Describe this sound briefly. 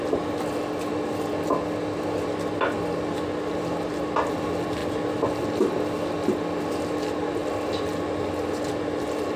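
Metal potato masher pressing and mashing boiled white peas and potatoes in a pan, with irregular clicks and knocks as the masher hits the pan. A steady hum runs underneath.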